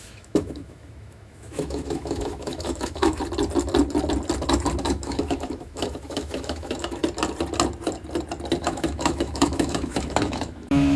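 3D-printed Wall-E walking robot's small motor and plastic gear train running, a rapid steady clatter of clicks as its legs step. It starts about one and a half seconds in after a single click and cuts off suddenly just before the end.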